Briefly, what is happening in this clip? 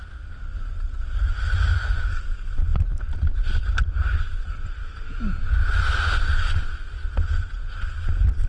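A mouth-held GoPro's own sound while skiing down an indoor snow slope: a heavy steady rumble of skis sliding on the snow and the camera jostling in the teeth, with scattered knocks.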